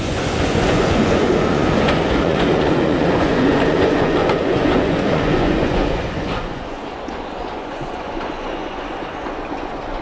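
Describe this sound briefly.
A BR Class 33 diesel locomotive hauling a train.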